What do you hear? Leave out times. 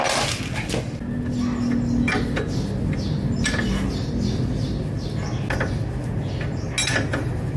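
Metal clinks of a wrench on the lower mounting bolt of a Toyota Innova's new rear shock absorber as the nut is tightened: a few scattered sharp clinks.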